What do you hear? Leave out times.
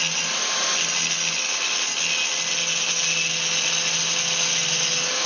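Handheld power tool running at high speed and cutting, its steady whine wavering slightly in pitch.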